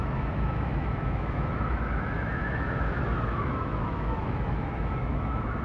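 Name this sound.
siren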